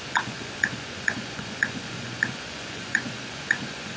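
About ten faint, sharp clicks at uneven intervals of roughly half a second, spacing out a little toward the end, over near silence.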